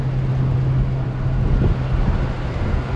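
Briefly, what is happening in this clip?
Wind buffeting the microphone, over the rumble of bicycle tyres rolling across wooden pier planks.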